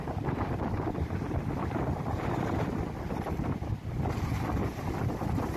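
Wind buffeting the microphone over surf breaking and washing against a concrete sea wall, the hiss of the wash swelling a couple of times.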